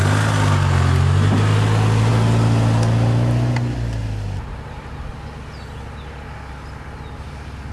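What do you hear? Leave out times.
Toyota Land Cruiser SUV engine running at low, steady revs as it crawls over a rutted dirt trail.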